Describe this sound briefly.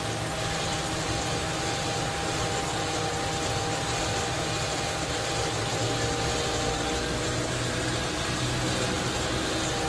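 Handheld angle grinder running under load, its abrasive wheel grinding the steel of a file-made knife blade and throwing sparks. It makes a steady gritty rush under a motor whine that wavers slightly in pitch.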